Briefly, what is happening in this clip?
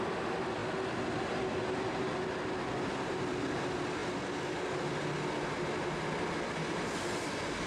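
A locomotive-hauled passenger train passing close by: a loud, steady noise of coach wheels running on the rails.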